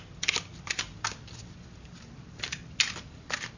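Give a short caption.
A tarot deck being shuffled by hand: about a dozen short, crisp card snaps at uneven intervals.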